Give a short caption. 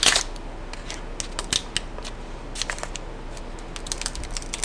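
Close-up eating and wrapper sounds: chewing a bite of chocolate bar, and the foil and plastic wrapper crinkling as it is peeled back, in clusters of sharp crackles.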